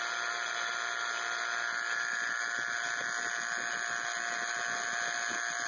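Robin Air 5 CFM two-stage vacuum pump running steadily with a constant hum and a thin steady whine. It is evacuating an air-conditioning system after a nitrogen sweep, pulling moisture out through the pump.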